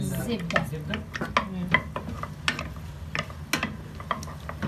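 Wooden spoon stirring in a ceramic-coated pot, knocking and scraping against the sides in repeated irregular taps, while a block of butter melts in it with a light sizzle.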